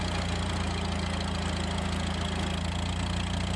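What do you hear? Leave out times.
Engine of a 1930s US Forest Service trail tractor, a small crawler dozer, running steadily, heard close up from on the machine.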